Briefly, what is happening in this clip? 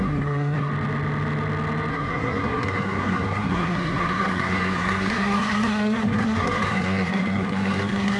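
Suzuki Hayabusa inline-four motorcycle engine in a race car, heard onboard under load. Its note climbs slowly and steadily as the car pulls through one gear.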